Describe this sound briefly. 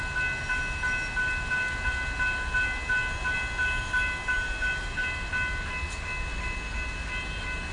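Railroad grade-crossing warning bell ringing steadily while the crossing signals are active, warning of an approaching train.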